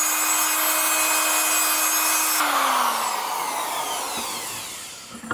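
A 3-inch cutoff tool's spinning wheel grinds through a 1/8-inch steel drill bit clamped in a bench vise: a steady whine with a grinding hiss. About two seconds in, the tool is let off and its whine falls steadily in pitch and fades as the wheel spins down.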